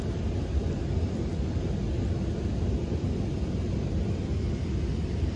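Steady low rumbling outdoor background noise with no distinct events, the kind wind makes buffeting a microphone.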